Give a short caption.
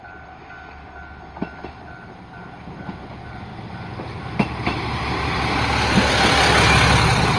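KiHa 101 diesel railcar pulling into a station and stopping.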